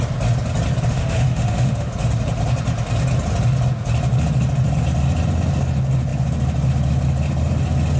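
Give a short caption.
A 1971 Chevrolet Camaro pro street car's engine idling steadily.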